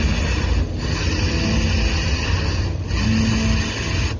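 Aerosol spray-paint can hissing in three long bursts, with brief breaks between them about a second in and about three seconds in.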